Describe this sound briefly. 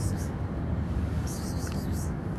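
Stray cats eating dry kibble, with a few faint crunching clicks, over a steady low outdoor rumble.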